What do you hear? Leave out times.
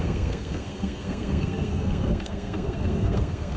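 Buggy cart driving along paved paths: a steady rumble and rattle from the wheels and body, with a faint high whine that rises and falls with speed.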